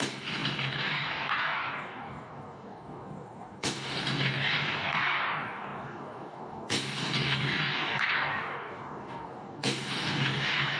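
Four single rifle shots from a short-barrelled rifle, about three seconds apart, each rolling off in a long echo. About a second and a quarter after each shot comes a faint ping: the bullet striking a distant steel target.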